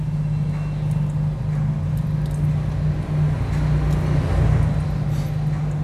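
A steady low hum throughout, with a few faint taps of a cleaver slicing boiled pork on a cutting board.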